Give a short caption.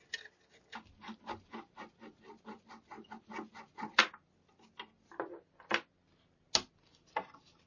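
Screwdrivers working rusted slotted screws out of a rusty Raadvad bread slicer's metal frame. Quick runs of short scraping, grinding strokes as the seized threads turn, with several sharp clicks along the way.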